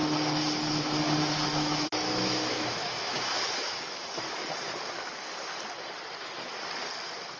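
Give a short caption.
A small outboard motor drives an open fishing boat through the sea, with water washing along the hull.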